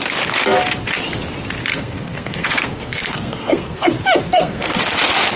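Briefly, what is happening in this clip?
Puppies giving a few short, high whimpers now and then, over the quiet clicks and rustle of a husky puppy eating from a plate set on newspaper.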